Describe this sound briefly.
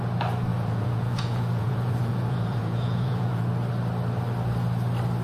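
A steady low machine hum, like an electric motor running, holding the same level throughout, with a few faint light clicks and scrapes on top.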